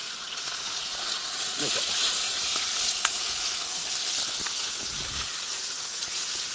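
Sliced meat sizzling as it drops into hot oil in a wok, the sizzle starting as it lands and building to a steady fry. A metal ladle stirs the meat, with a few sharp clicks against the wok.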